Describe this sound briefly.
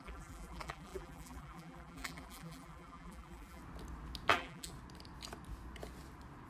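Small clicks and taps of plastic powder jars and acrylic nail tips being handled on a table.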